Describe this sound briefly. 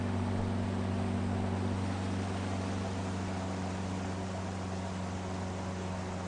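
Mercury outboard motor running steadily at cruising speed, a constant low drone, with the rush of water along the boat's hull.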